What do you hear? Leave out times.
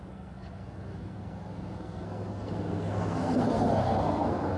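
Long Island Rail Road diesel-hauled train approaching and passing.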